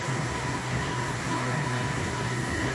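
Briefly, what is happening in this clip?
Machinery running in a workshop.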